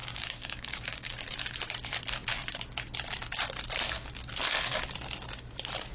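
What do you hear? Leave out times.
Foil trading-card packs being torn open and crinkled by hand, with a cardboard box being handled, in irregular bursts of crackling.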